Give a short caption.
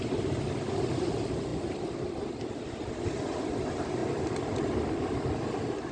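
Sea waves breaking and washing over a cobblestone beach.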